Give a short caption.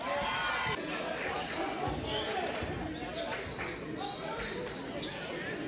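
Basketball dribbled on a hardwood gym floor, the bounces echoing in a large hall, amid crowd voices and shouts.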